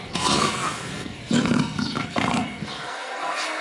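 A leopard calling: three loud, deep roaring calls about a second apart. The sound cuts off about three seconds in, leaving quieter background.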